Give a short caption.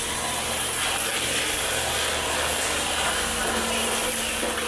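MST rear-wheel-drive RC drift car's hard tyres scrubbing and rasping across concrete as it slides.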